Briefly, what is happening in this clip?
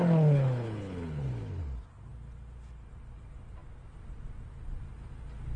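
BMW M6 Gran Coupé's 4.4-litre twin-turbo V8 revved again and again.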